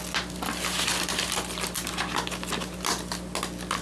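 Blue adhesive stencil sheet being peeled back from its backing and handled, crinkling with irregular crackles and snaps, the sharpest about three seconds in.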